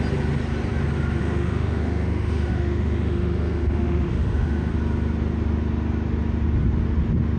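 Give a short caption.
Train running at the station: a steady low hum with a few knocks.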